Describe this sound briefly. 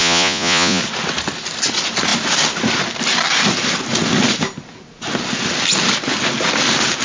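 Rustling and crinkling of packaging, a white wrapping pulled and handled around a Mac Pro tower as it is lifted out of its box, in irregular bursts with brief pauses.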